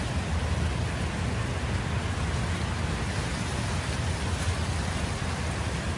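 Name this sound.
wind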